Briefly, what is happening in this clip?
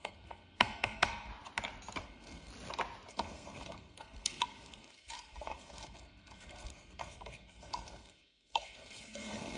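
Plastic toy tractor being handled and pulled apart by hand: irregular clicks, taps and knocks of hard plastic parts.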